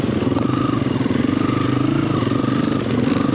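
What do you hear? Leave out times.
Dirt bike engine under riding load, its pitch rising and falling over and over as the throttle opens and closes through the gears.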